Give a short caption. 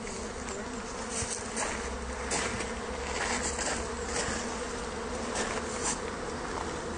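A honeybee colony buzzing steadily around an opened hive, flying strongly.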